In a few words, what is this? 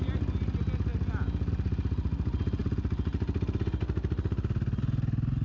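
quad engine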